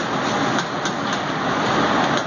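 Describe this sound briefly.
Steady, loud rush of commercial kitchen machinery, with faint short clicks and scrapes of a pizza wheel rolling through the crust along a metal slicing guide.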